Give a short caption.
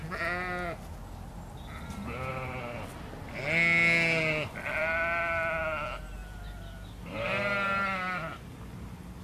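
A mixed flock of sheep and goats bleating.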